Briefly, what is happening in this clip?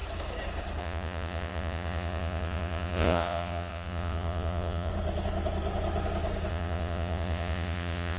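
Yamaha R1 inline-four with a Scorpion decat mid-pipe, loud and steady at idle.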